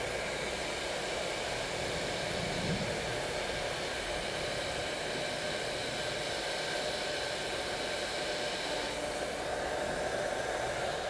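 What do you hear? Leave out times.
Electric heat gun blowing steadily on a wooden aileron, softening the cured T-88 epoxy joints so the parts can be pried apart.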